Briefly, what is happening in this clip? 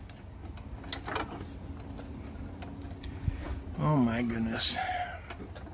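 Small steel parts, a washer and the steering shaft hardware, clinking and tapping as they are handled and fitted by hand: a scattering of sharp metallic clicks.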